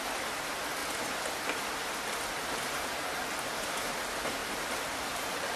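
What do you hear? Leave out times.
Heavy rain falling steadily, a dense even hiss of drops on a hard surface.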